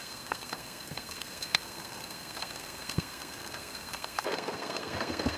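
Scattered raindrops ticking one by one, then, after a cut about four seconds in, a denser, louder patter of rain on a car heard from inside it.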